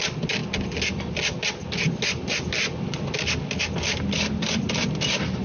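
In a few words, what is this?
scraping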